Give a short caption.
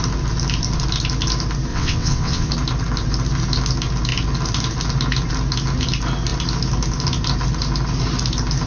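Water running out of a bare copper tub-spout stub and splashing into a bathtub, a steady rush.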